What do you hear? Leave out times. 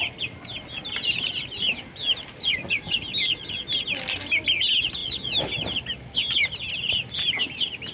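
A flock of young chickens peeping nonstop, many short, high, falling chirps overlapping one another.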